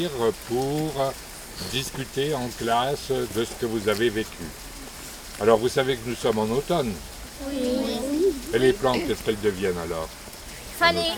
Champs à Nabord aux Panrées - Cornimont, France
26 October 2012